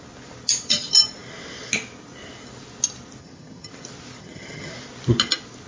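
Metal fork clinking against a dish while food is picked up: a quick run of four clinks in the first two seconds, a faint tick a second later, then a few knocks about five and a half seconds in as the forkful is brought up.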